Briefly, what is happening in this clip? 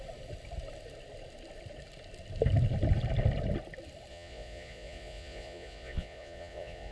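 Scuba diver breathing through a regulator underwater.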